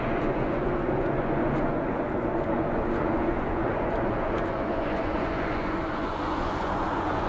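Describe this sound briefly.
Turbofan engines of a twin-engine ANA Boeing widebody running on the runway.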